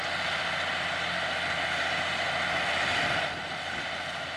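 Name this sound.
tractor engine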